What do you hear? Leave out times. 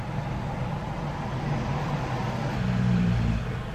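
Road traffic passing: pickup trucks towing horse trailers and a semi-truck going by, with engine rumble and tyre noise.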